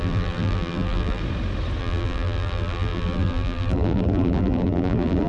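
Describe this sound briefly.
Steady engine and road noise of a car driving, with a constant low hum.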